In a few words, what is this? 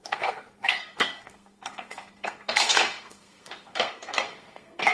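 bolts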